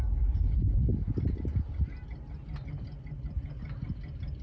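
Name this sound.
wind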